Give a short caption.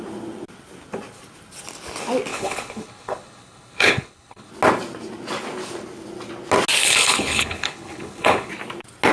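Irregular sharp clicks and knocks of felt-tip markers and their caps handled on a tabletop.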